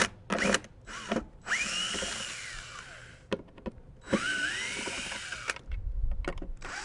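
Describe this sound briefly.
Cordless drill with a Phillips bit backing screws out of the top of a wet/dry vacuum's motor head in about eight short bursts, its whine rising and falling in pitch with each trigger pull.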